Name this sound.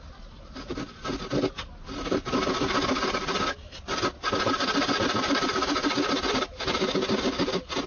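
woodworking tool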